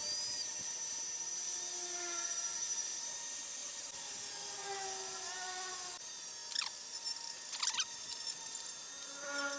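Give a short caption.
Power carving tool running and cutting into wood, its whine shifting in pitch with several quick sweeps as it bites in and lifts off.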